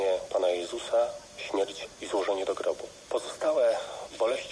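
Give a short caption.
Speech only: a person talking steadily, with a thin sound that has little bass.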